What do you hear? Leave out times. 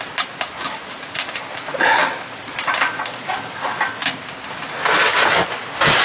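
Irregular clicks, knocks and rustling of split firewood and a small wood stove being handled while a fire is lit.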